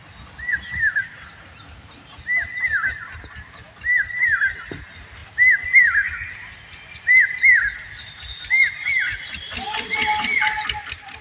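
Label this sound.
bird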